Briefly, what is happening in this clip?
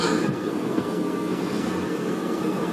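Steady drone of a car's engine and road noise heard from inside the cabin.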